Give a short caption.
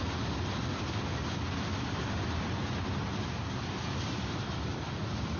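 Freight train of tank cars and covered hopper cars rolling past, a steady loud rumble of steel wheels on rail.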